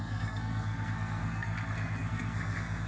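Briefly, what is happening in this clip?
Ferrari compact tractor's diesel engine running steadily under load while driving an ORSI flail mower through tall grass.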